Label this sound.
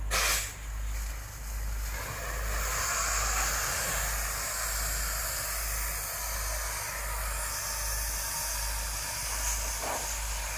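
fire hose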